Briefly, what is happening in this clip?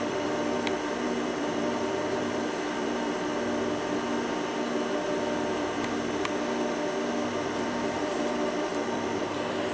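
IBM PC XT (model 5160) running through its power-on self-test: a steady hum from the cooling fan and spinning hard drive with a regular pulsing, and a few light drive clicks.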